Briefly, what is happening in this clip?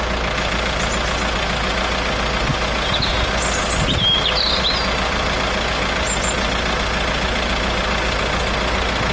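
Steady low rumble of road traffic and idling engines, with short high chirps scattered through it.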